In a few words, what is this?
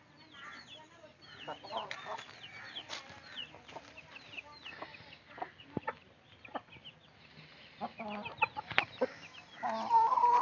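chicken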